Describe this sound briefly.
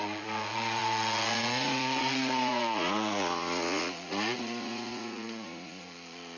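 Fiat 126-based slalom race car's engine revving hard, its pitch rising and falling again and again as the car accelerates and lifts through the cone chicanes.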